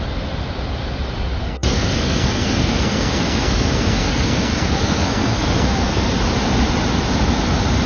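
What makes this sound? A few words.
stream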